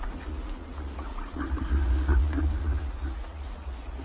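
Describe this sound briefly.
Wet fishing net being hauled by hand over the side into a small wooden boat.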